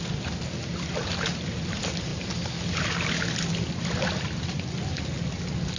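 Water sloshing and trickling as a bamboo box fish trap is lifted out of pond water and drains, with a couple of sharp clicks.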